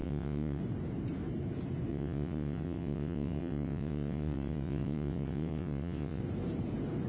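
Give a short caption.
Jet airliner cabin noise during landing: the steady, loud roar of the engines and rushing air heard from a window seat over the wing as the plane touches down and rolls out on the runway with its ground spoilers raised.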